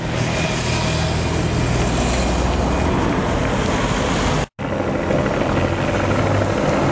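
Engines of passing race-convoy vehicles, a team service car and motorbikes, giving a steady low drone. It cuts out completely for a moment just after the middle, then resumes.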